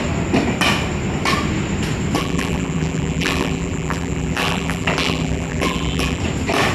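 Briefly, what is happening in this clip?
Badminton rackets hitting a shuttlecock in a rally.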